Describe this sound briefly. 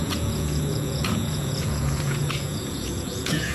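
A garden hoe chopping into loose soil.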